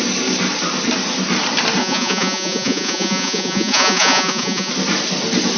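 Shrimp scampi sizzling in a frying pan as a utensil stirs and clinks against the pan, with two sharp clatters about four seconds in.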